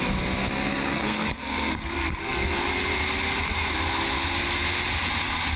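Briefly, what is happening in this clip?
Racing motorcycle at speed on track, heard from an onboard camera: loud, steady wind rush on the microphone over the bike's engine, whose pitch slides up and down with the throttle.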